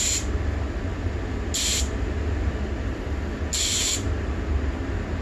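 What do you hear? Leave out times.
Compressed air hissing through a tire inflator gun into a freshly mounted dirt bike rear tire.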